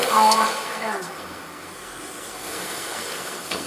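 Kone EcoDisc elevator car setting off upward after a floor button press: a quiet, steady running hum in the cab with a thin high whine about two seconds in.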